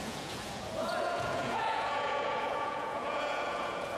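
Basketball bouncing on a hard court in a large hall. From about a second in, a long held pitched sound, a voice or tone, rises over it and is the loudest thing heard.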